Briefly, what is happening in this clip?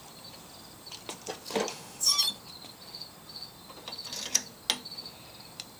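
Hand ratchet clicking as it tightens the fastener of a lawn mower's starter-rope guide on the handlebar.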